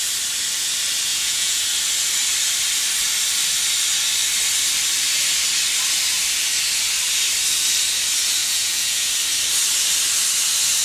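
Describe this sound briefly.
BB18¼ class steam locomotive hissing loudly with steam vented around its cylinders.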